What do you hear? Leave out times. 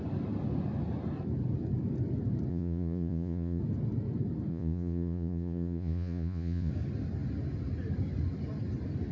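Steady low roar inside the cabin of a Boeing 787 airliner in flight: engine and airflow noise. Its tone shifts slightly a few times along the way.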